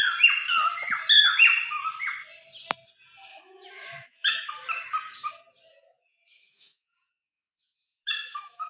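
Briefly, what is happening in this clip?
Cockatiel singing.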